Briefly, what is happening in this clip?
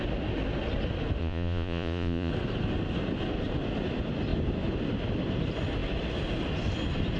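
Double-stack intermodal freight train's container well cars rolling past at steady speed: a continuous rumble and clatter of wheels on the rails.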